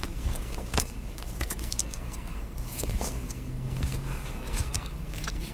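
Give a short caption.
Trading cards being handled and set down on stacks: light, scattered clicks and rustles of card stock.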